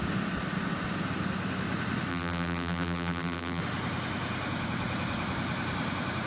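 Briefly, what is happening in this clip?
Ward LaFrance M1A1 wrecker's Continental six-cylinder engine running steadily while it powers the winch on a heavy straight-line pull of a 55-ton tank.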